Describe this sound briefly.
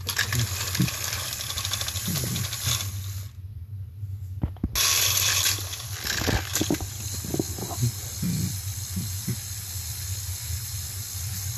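Plastic toy trains and track pieces being handled: scattered clicks, knocks and clatter.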